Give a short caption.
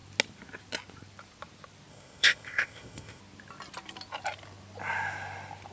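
Tin can of lentil stew being emptied into a small metal pot: sharp clicks and taps of metal on metal.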